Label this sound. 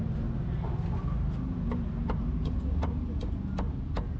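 cleaver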